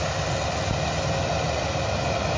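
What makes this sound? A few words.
tractor engine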